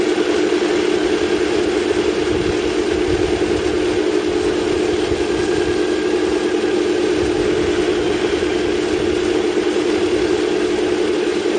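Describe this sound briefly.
1/16-scale radio-controlled tanks driving over a gravel road: a steady droning hum from the drive and engine-sound units, over the hissing rattle of plastic tracks on gravel.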